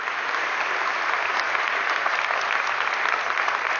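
Audience applauding, a dense patter of many hands clapping that swells up over the first half second and then holds steady.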